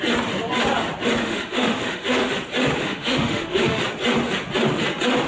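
Handsaw cutting wood in steady back-and-forth strokes, about two strokes a second.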